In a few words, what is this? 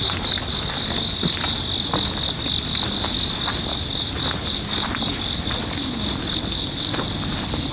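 insect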